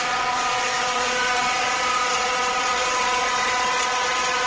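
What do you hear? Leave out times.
Horns blown in a loud, steady drone at one held pitch, over a haze of crowd noise.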